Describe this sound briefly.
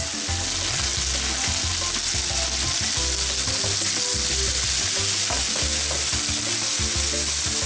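Mozzarella slices frying in butter in a frying pan, a steady sizzle as the cheese melts and browns.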